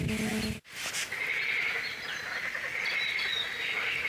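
Steady background chorus of calling animals, with a brief handling rustle at the start and an abrupt cut about a second in.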